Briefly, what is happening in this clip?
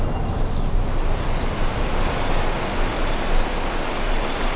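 Outdoor nature ambience.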